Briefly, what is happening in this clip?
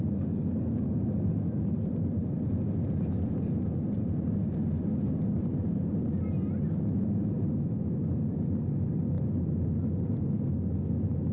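Twin CFM56-5B turbofans of an Airbus A319-111 at takeoff thrust, heard from a cabin seat over the wing during the takeoff roll: a loud, steady roar.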